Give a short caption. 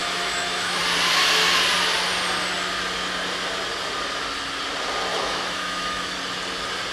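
Ultenic U16 Flex cordless stick vacuum running on eco mode over a wooden floor: a steady motor whine over a low hum.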